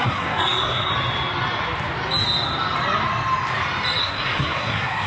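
Echoing din of an indoor volleyball hall with several courts in play: balls struck and bouncing with dull thuds, over a background of players' and spectators' voices. A few short high-pitched tones come through over the din.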